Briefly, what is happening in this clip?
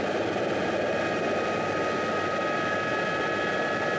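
Eurocopter EC130 EcoStar helicopter's turbine and rotor heard from inside the cabin: a steady rushing noise with a high whine.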